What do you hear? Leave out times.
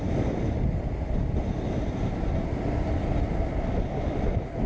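BMW R850R motorcycle's boxer-twin engine running at cruising speed, under steady wind rushing over the bike-mounted camera's microphone.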